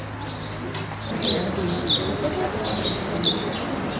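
A bird chirping over and over: short, high, falling chirps, about two a second.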